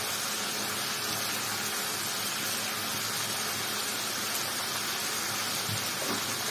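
Chicken pieces frying in a kadhai, a steady even sizzling hiss with no stirring.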